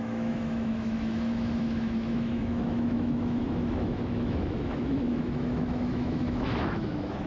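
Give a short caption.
Yamaha VX Cruiser jet ski engine running at speed over the rush of water spray and wind, its note mostly steady with brief throttle dips.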